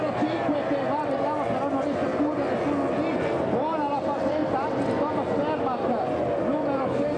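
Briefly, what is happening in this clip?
Several Formula 2 racing powerboats' outboard engines running hard in a pack, their overlapping engine notes rising and falling against one another.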